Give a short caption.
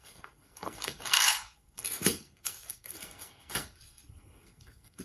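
Packaged decorations being handled and laid out on a cloth-covered table: scattered plastic rustles and light taps.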